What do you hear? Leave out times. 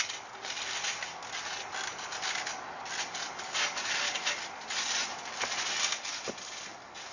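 Irregular crackling and rustling.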